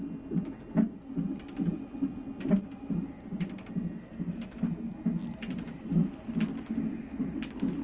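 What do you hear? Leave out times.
Fetal heart monitor's Doppler ultrasound playing back a twin fetus's heartbeat during a non-stress test.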